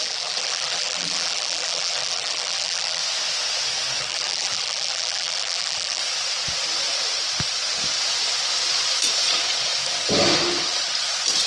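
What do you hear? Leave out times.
Namak pare, strips of maida dough, sizzling with a steady hiss as they deep-fry in hot oil in a metal kadhai.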